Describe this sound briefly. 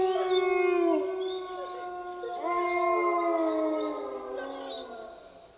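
Several wolves howling together in overlapping long, held howls at different pitches, some sliding down and others rising.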